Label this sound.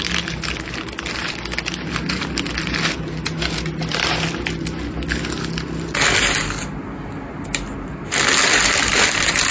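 plastic packaging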